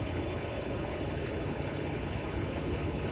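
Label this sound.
airport apron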